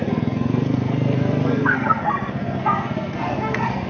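Single-cylinder rally motorcycle engine idling with regular low pulses. It rises to a steadier, stronger run for about a second, starting under a second in.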